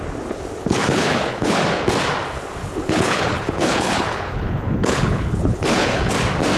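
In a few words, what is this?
firework battery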